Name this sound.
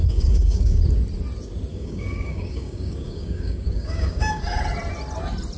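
rooster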